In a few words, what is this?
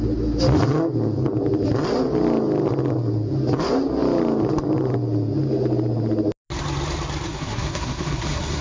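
car engine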